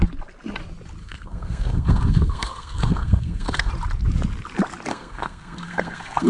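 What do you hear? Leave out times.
Splashing water with rustling and knocking handling noise close to the microphone, made up of many short clicks and knocks over a low rumble.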